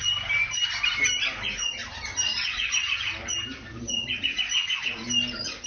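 Many caged canaries chirping and singing together, with several rapid rolling trills among the short high chirps.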